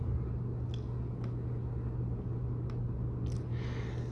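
Steady low hum and rumble, with a few faint clicks.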